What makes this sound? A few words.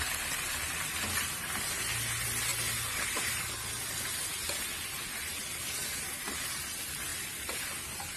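frying meat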